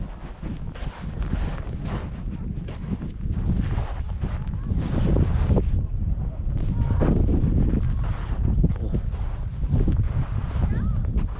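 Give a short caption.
Strong wind buffeting the microphone: a heavy, rumbling roar with irregular gust thumps.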